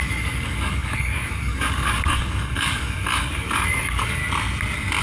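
Low steady rumble of ATV engines idling in a group, with a scattering of short sharp clicks and knocks over it, the loudest about two seconds in.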